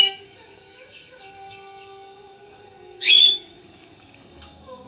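A bird gives short, loud, high chirps, twice about three seconds apart.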